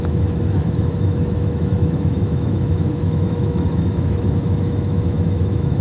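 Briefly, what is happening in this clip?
Airbus A320 cabin noise heard inside the cabin from a window seat over the wing on final approach.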